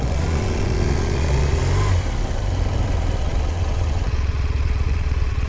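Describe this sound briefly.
BMW R 1200 R's boxer-twin engine heard from the saddle while riding.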